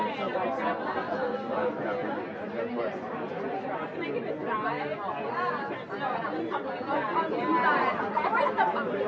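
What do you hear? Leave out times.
Many voices talking at once: a steady hubbub of overlapping conversation in a large room.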